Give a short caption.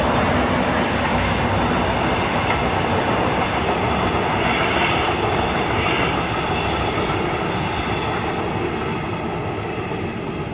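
Diesel-hauled Metronom double-deck passenger train with a Bombardier TRAXX class 246 locomotive passing, its wheels rumbling along the rails.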